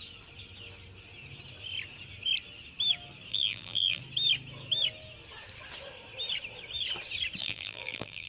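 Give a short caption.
A brood of week-old chicks peeping, with many short, high peeps overlapping and coming in quick runs.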